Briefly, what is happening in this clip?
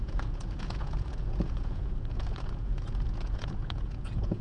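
Rain pattering on a car's windshield and roof, with scattered sharp drop clicks, heard from inside the cabin over the steady low rumble of the car driving on wet road.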